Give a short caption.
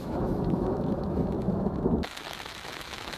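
Steady rain falling.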